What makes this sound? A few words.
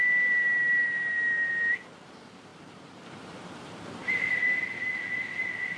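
whistle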